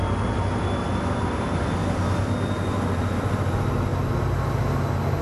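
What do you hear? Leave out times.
A passenger train passing close by, with loud, continuous wheel-on-rail noise and a low rumble.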